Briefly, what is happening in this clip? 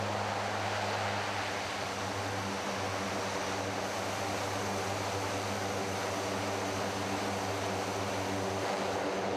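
Lockheed C-130J-30 Super Hercules turboprop engines and propellers running steadily as the aircraft rolls slowly past close by. The drone is even, a low hum with a hiss above it.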